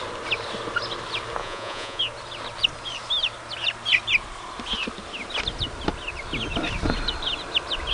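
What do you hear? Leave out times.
Small flock of backyard chickens calling in their pen, with many short high chirps throughout.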